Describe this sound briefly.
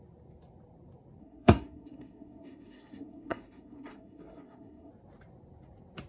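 Loose paper pages being handled and put back into a ring-bound planner with metal binder rings: paper rustling and sliding, broken by a handful of sharp clicks.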